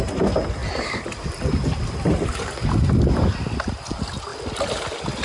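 Kayak paddles dipping and splashing in a flowing river, with wind buffeting the microphone in uneven gusts, strongest about three seconds in.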